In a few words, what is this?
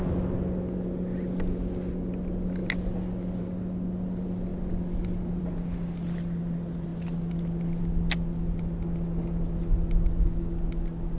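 engine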